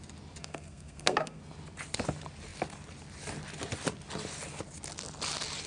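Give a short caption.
Plastic wrapping film being cut, torn and crinkled off a pack of plywood sheets, along with paper sheets rustling as they are handled.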